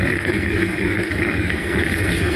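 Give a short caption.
Mountain bike rolling over a rough dirt singletrack, heard through a camera mounted on the bike.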